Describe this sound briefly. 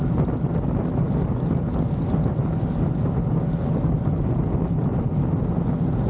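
Steady low rumble with wind noise on the microphone, as from a vehicle in motion, and a faint steady hum above it.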